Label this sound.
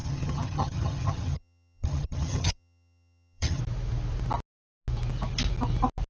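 chicken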